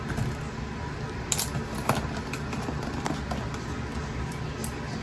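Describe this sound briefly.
Fingers picking and scratching at the seal of a toy's cardboard packaging box, making irregular small clicks and taps.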